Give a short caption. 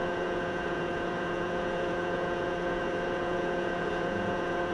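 Steady electrical hum inside a standing tram's cab, several even tones held at one level with a faint hiss beneath, from the tram's onboard electrical equipment.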